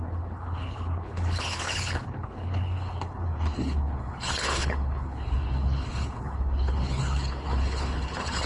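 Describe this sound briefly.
Axial SCX24 micro RC crawler's small electric motor and gears whirring as it crawls over scrap pallet wood.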